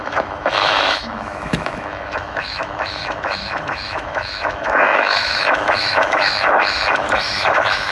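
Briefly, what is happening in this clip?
Kolon RX-606AC portable radio on the AM band, giving out static and crackle with runs of rapid, repeated whistling bursts: interference from a nearby homemade transistor oscillator and search coil, the beat note of a DIY radio metal detector.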